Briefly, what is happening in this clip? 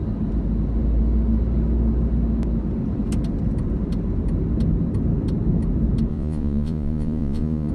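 Car driving, heard from inside the cabin: a steady low rumble of engine and tyres on the road.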